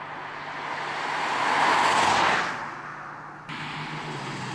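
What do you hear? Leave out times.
BMW M4 Convertible's twin-turbo straight-six driving past.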